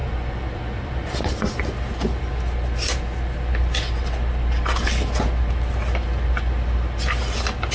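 Pages of a hardcover picture book being handled and turned: scattered soft paper rustles and clicks, the loudest about one and a half seconds in, over a low steady room hum.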